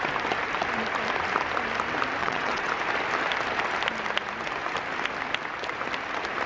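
Stadium crowd applauding steadily, many hands clapping at once.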